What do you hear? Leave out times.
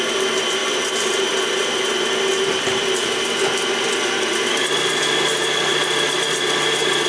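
Kenwood Chef 750 W stand mixer motor running steadily with its K-beater turning a crumb, butter and sugar mixture in the steel bowl.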